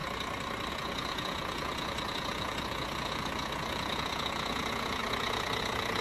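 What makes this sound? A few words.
diesel engine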